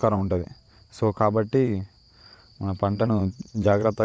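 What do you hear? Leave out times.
A man talking in short spells over a steady, high-pitched insect trill, with the voice the loudest sound. The trill is typical of crickets.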